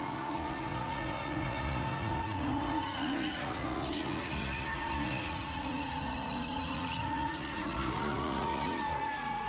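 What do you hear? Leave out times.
A car's tyres squealing without a break as it drifts, with its engine running underneath; the squeal's pitch wavers slightly up and down.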